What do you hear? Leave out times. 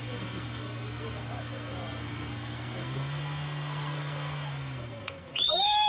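Suzuki Jimny's petrol engine revving in repeated surges under load as it claws up a steep, muddy bank.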